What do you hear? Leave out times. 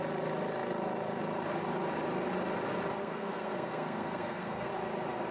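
Boeing 747-400 freighter's four turbofan engines running on the ground, a steady whine with several held tones over a broad rush.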